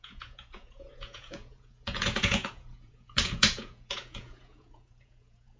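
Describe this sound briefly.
Typing on a computer keyboard: scattered single keystrokes and several quick runs of keys.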